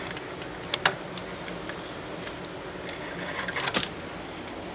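Scattered light clicks and taps, the loudest about four seconds in, over a steady low hum.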